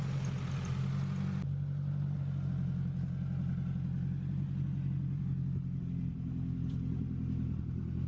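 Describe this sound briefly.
A car engine.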